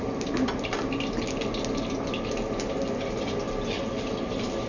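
Steady rushing hum of a gas wok burner station, with faint scattered crackles of cooking oil heating in the wok.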